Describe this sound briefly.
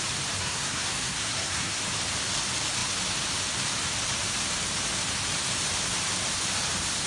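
Rifle Falls waterfall pouring down in a steady, loud rush of falling water.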